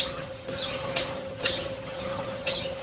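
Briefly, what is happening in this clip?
Close-up eating sounds.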